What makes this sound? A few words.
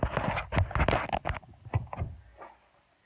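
laughter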